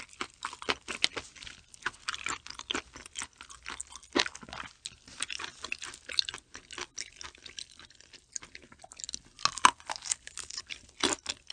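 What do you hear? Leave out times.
Close-miked chewing of raw shrimp sashimi coated in flying fish roe, heard as a dense run of quick wet clicks and crunches.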